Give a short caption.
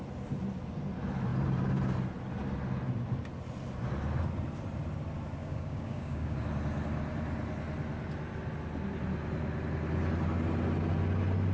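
Scania V8 truck engine running under way, heard from inside the cab.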